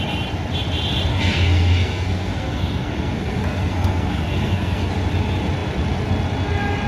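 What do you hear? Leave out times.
Distant city traffic noise: a steady low rumble, with a few short, faint high tones here and there.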